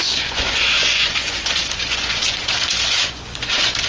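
Clear plastic wrapping being torn and pulled off a plaque, crinkling. A sharp click at the very start, a long rustle over the first second and a half, then a couple of shorter crinkles near the end.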